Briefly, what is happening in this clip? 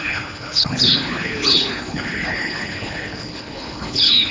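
A small bird chirping over and over.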